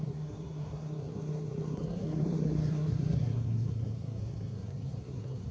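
A motor vehicle's engine passing by: a steady hum that grows louder to a peak about one and a half to two and a half seconds in, drops in pitch as it goes past, then fades.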